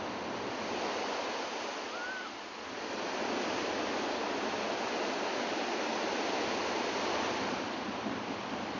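Ocean surf: waves breaking and washing up the shore in a steady rush. It eases briefly about two and a half seconds in, then builds again as the next wave comes in.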